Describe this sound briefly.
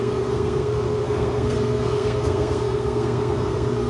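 Steady machine hum at a constant pitch, with a few faint light clicks.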